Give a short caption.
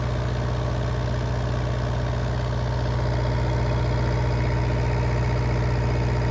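Kubota diesel engine of a 15 kW generator set running steadily at constant speed under test.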